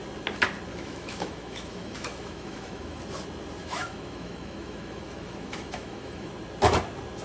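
Cardboard and plastic packaging of a GoPro retail box being handled as it is opened: scattered soft scrapes and clicks as the inner tray slides out of the sleeve, with one louder knock about seven seconds in.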